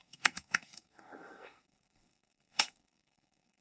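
A few isolated computer keystrokes against near silence: three light clicks in the first second and one sharper click about three seconds in.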